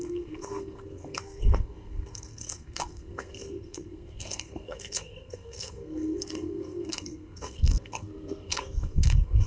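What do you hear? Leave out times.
Close-miked mouth sounds of eating steamed momo dumplings dipped in chutney: soft bites and wet chewing with many small sharp clicks and smacks, and a few low thumps.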